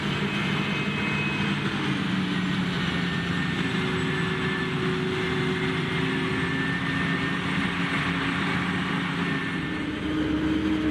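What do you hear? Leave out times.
John Deere 8500i self-propelled forage harvester running under load while chopping maize: a steady heavy engine drone with several high, steady whines over it. A tractor hauls a silage wagon alongside.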